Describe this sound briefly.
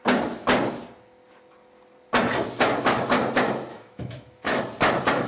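Pneumatic nail gun firing nails into a wooden ceiling arch and its framing, each shot a sharp crack. Four spaced shots.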